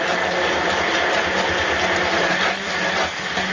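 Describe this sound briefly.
Handheld immersion blender motor running steadily, its blade puréeing strawberries in a plastic beaker to a smooth, smoothie-like liquid.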